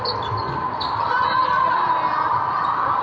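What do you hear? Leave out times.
Indoor volleyball rally: sharp hits of the ball over a constant hubbub of many voices in a large, echoing hall.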